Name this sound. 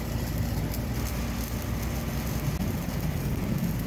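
welding arc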